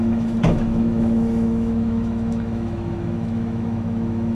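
Steady, even hum, with a single sharp knock about half a second in.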